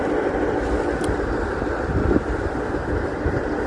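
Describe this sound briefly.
Hull Trains Class 802 bi-mode train departing under diesel power: a steady drone of its underfloor engines with a constant hum as it pulls out.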